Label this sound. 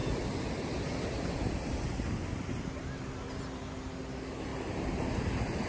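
ocean surf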